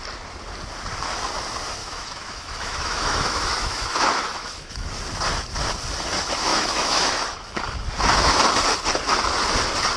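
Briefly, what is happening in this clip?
Skis scraping and carving over snow at speed, with wind buffeting the microphone.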